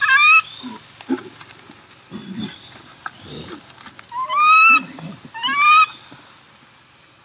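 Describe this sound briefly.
A young macaque giving a series of short, rising coo calls, about eight of them and several in pairs.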